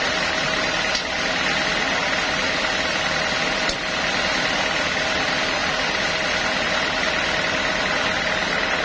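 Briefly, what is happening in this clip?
A log band sawmill running steadily, its saw blade and drive giving an even, loud whine and hiss with a steady high tone.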